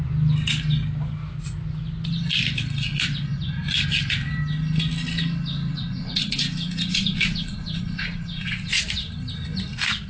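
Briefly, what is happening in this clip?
Knife scraping and cutting the skin off young cassava roots: scattered clicks and scrapes over a low steady hum.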